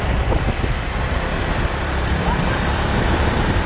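Motorcycle being ridden along a road: steady engine and road noise, with wind buffeting the microphone.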